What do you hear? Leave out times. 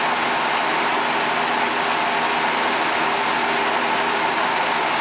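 Light aircraft's engine and propeller droning steadily in cruise, heard from inside the cockpit, under a constant rushing hiss of airflow. The engine note stays level throughout.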